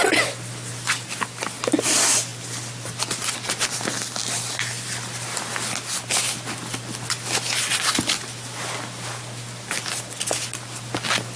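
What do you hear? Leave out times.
A dog chewing and tearing at a bus pass: irregular crunching and crackling clicks throughout.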